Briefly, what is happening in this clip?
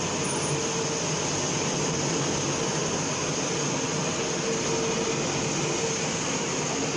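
Caramel popcorn production line running: a loud, even machine drone with a constant high hiss over a low hum, like a blower.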